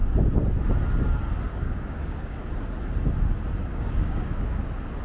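Low, steady rumble of city street traffic, a little louder in the first second or two, with wind buffeting the microphone.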